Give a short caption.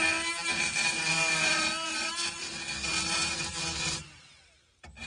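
Power drill cutting into metal in three long runs, its motor pitch wavering as it loads and recovers.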